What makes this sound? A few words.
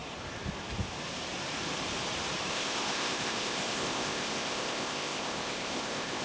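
wind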